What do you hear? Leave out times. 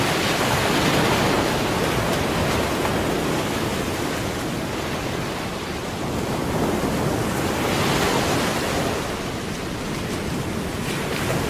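Waves breaking on a shore.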